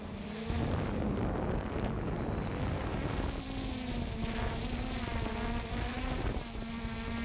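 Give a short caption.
Multirotor drone's motors and propellers whining steadily, with wind noise on the onboard microphone.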